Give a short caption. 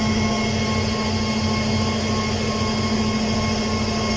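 A steady machine hum with a low drone and several fixed higher tones, unchanging throughout.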